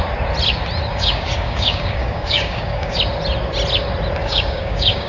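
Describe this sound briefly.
Dawn chorus of small birds.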